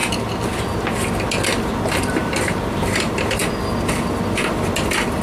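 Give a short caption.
Hand-held pepper mill grinding black pepper over raw cube steaks.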